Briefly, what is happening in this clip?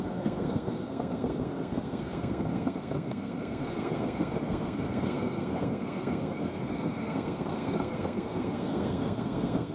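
Heritage railway passenger coach running along the line, heard from its window: a steady rumble and clatter of the wheels on the track.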